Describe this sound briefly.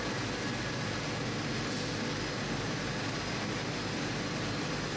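Steady drone of factory machinery running, with several constant tones over a fast low throb.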